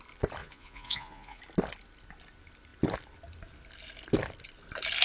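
A person gulping iced cola from a glass mug: four swallows about a second and a half apart, then a louder rush of noise near the end.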